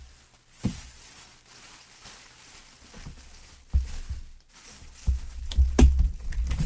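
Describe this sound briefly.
Handling noise: irregular crinkling and tearing of paper or packaging.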